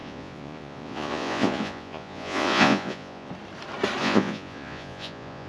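A heavy pool sand filter tank with attached PVC plumbing being shifted by hand: three rough bursts of scraping and handling noise, each with a sharp knock.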